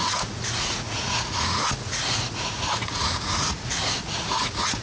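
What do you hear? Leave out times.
A large knife blade scraping down a wooden stick in a run of short, repeated strokes, shaving off thin curls to make a feather stick.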